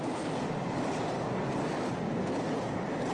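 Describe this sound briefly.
Long freight train of container wagons passing at speed, its wheels clattering in an even rhythm over the rail joints.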